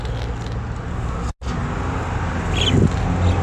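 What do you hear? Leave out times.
Caged budgerigars giving short, scattered chirps and squawks, about ten calls.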